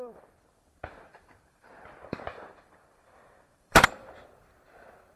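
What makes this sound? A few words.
shotgun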